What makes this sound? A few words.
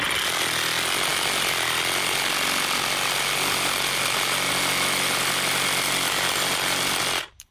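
reciprocating saw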